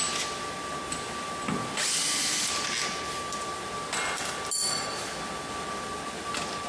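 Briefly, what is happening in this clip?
Cordless drill/driver whirring in two short runs as it backs out fasteners holding a car door's component housing.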